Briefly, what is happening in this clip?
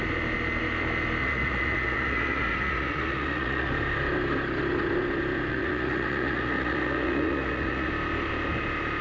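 Honda CRF250 Rally's single-cylinder engine running under way as the motorcycle rides along a dirt trail.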